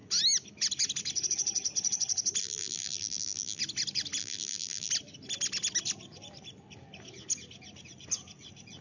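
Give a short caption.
Male olive-backed sunbird (sogon) singing in its cage: fast high-pitched trills.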